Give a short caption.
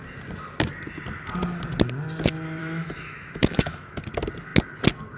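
Computer keyboard keys clicking in irregular strokes as code is typed.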